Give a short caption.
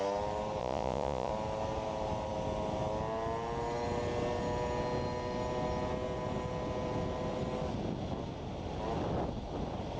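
Small motorcycle engine running hard on the move, its pitch climbing and levelling off several times as the throttle opens and closes. A dense low rumble of wind and road noise runs underneath.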